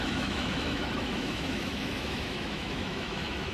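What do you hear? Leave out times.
Union Pacific freight cars rolling past at speed, a steady rumble with wheels clattering over the rail joints.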